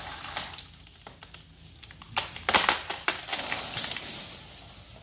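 Craftsman 20V cordless pole saw's chain running and stopping about half a second in; then a large tree limb snaps and crashes down through the leaves, a loud burst of cracking and crackling branches about two and a half seconds in, with a last brief rustle near the end.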